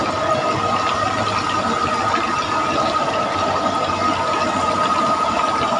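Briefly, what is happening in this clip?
Chicken pieces deep-frying in a wok of hot oil.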